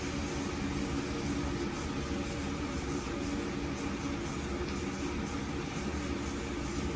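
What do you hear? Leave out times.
Steady, unchanging hum of kitchen machinery running around a commercial donut fryer, a low drone with a constant pitched hum in it.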